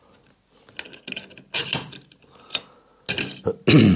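Small hardware clicking and tapping as CNC gantry wheels, aluminium spacers and shims are handled and seated on the bolts of an aluminium plate, with separate knocks and one sharper click a little under two seconds in. Near the end comes a brief low sound that falls in pitch.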